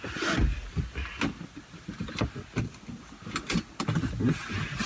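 Car seatbelt being handled: rustling of the belt webbing with several clicks and knocks, the sharpest a bit over three and a half seconds in.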